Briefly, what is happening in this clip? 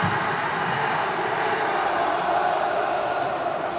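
Pitch-side sound of a football match in a near-empty stadium.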